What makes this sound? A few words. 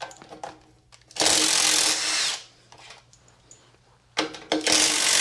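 power drill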